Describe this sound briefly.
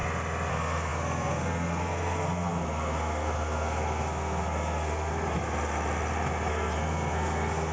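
Tractor's diesel engine running.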